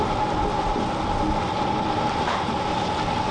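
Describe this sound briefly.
Barbecue sauce reducing at a rolling boil in a stainless steel skillet over a gas burner: steady bubbling over the constant hiss and hum of the burner.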